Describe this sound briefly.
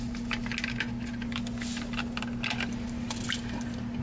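Kitchen prep handling noises: bursts of rustling and crinkling, small wet liquid sounds and light utensil knocks.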